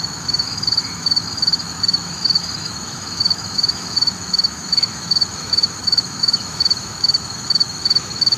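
Insect chirping outdoors: a high-pitched chirp repeating steadily about two to three times a second.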